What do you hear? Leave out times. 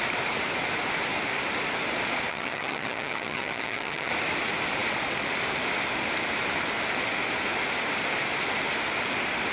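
Muddy floodwater pouring steadily over the steps of a concrete dam weir and churning into white water below: a continuous rushing cascade.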